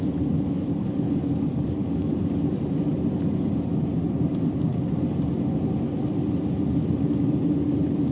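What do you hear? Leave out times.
Steady low drone of a vehicle driving on a snow-covered road, engine and tyre noise heard from inside the cabin, with a constant hum underneath.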